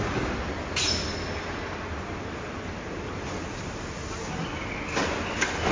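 Factory shop-floor noise: a steady low machinery rumble, broken by short, sharp, bright bursts about half a second in and twice more near the end.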